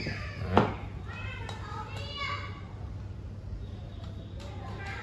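Children's voices calling and playing in the background, high and sliding in pitch, over a low steady hum, with one sharp knock about half a second in.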